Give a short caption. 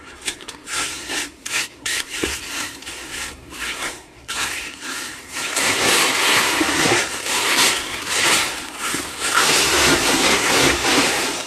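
Plastic sack crinkling and rustling as it is handled, mixed with a trowel scraping and smoothing wet plaster.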